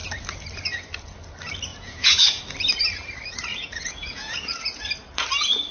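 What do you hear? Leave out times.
Wild sulphur-crested cockatoos and rainbow lorikeets feeding on seed: many quick beak clicks and crunches, wings flapping, and scattered short chirps.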